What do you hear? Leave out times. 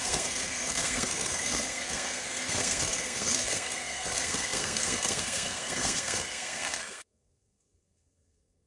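Electric hand mixer running, its beaters working egg into creamed butter and sugar and clattering in a stainless steel bowl.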